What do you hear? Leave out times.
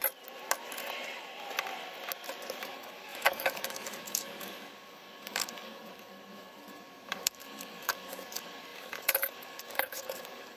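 Light, irregular clicks and taps from paper and cardstock pieces and a marker pen being handled on a cardboard board.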